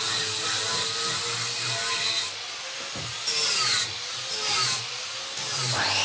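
Angle grinder running, its disc grinding with a steady hiss that grows louder in short surges about three and a half seconds in, again a second later, and near the end.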